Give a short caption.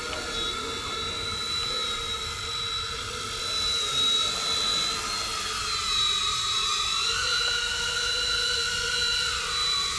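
Eachine E129 micro RC helicopter flying.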